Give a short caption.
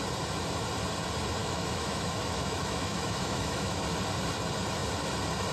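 Steady, hiss-like test noise played through a JBL CBT 70J-1 line-array speaker, set to about 85 dB at the measuring mic for an SPL fall-off test.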